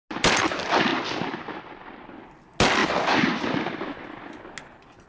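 Two shotgun blasts about two and a half seconds apart, the first about half a second in. Each shot is followed by a long echo dying away across the open marsh, from duck hunters shooting at birds over the decoys.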